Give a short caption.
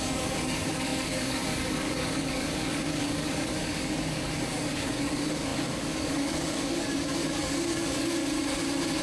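Passenger train hauled by an HXD3D electric locomotive running into a station.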